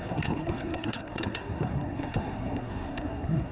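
Bicycle rolling over cracked, patched asphalt: a steady low rumble of wind and road noise on the handlebar camera, with irregular sharp clicks and rattles from the bike as it jolts over the cracks.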